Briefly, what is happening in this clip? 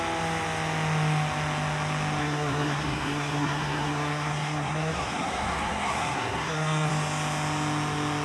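Vise-mounted angle grinder with a sanding disc running at speed, a steady whine whose pitch sags and recovers several times as the steel knife blade is pressed against the disc.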